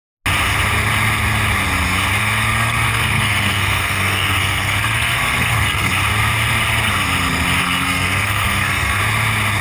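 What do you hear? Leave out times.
Mini jet boat's engine running at speed, its pitch rising and falling as the throttle changes, over the rush of water and wind.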